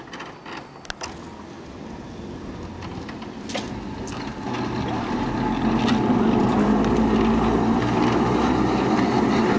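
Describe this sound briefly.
Vintage electric tram with a trailer running on street rails.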